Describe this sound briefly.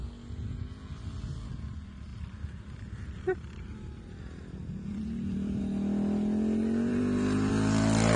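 Minibike engines racing on ice, revving up and down as the bikes run the course.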